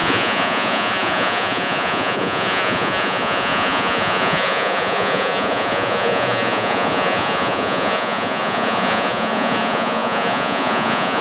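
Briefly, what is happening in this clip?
Harsco Mark IV HD track maintenance machine running on the rails.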